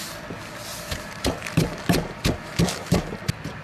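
Pestle pounding chopped chilies and sugar in a mortar, starting about a second in: a steady run of sharp strikes, about three a second.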